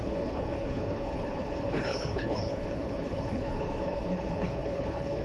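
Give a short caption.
Bogdan T90110 trolleybus running, heard from inside the cabin: a steady hum from the electric drive over road rumble.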